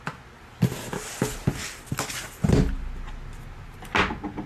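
Cardboard flat-rate shipping box being handled and moved on a desk: a run of knocks, scuffs and thumps, the loudest thump about two and a half seconds in and two sharp knocks near the end.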